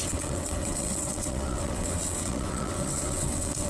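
Masking tape being peeled off a painted plastic RC truck body, heard very faintly as a few scattered soft clicks and crackles.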